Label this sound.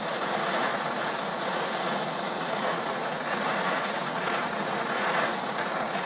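torch flame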